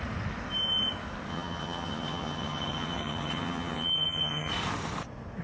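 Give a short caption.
Night-time street ambience.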